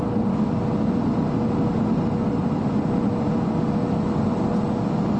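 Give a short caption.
Cabin noise of a jet airliner on final approach: the steady roar of engines and rushing air.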